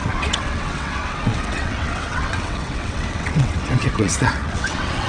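Outdoor street background with faint, brief fragments of a low voice and a few light clicks.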